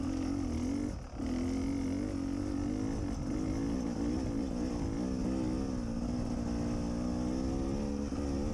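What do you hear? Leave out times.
Enduro motorcycle engine heard up close from on board, revving up and down with the throttle as the bike rides a trail.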